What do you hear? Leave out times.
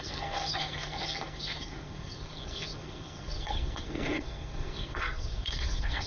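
Birds chirping, with scattered small metal clicks and clinks as a stainless steel hand coffee grinder is handled and its lid and crank handle are fitted.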